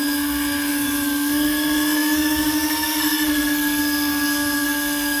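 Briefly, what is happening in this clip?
Four 50 mm electric ducted fans of a radio-controlled Airbus A380 model whining steadily while taxiing.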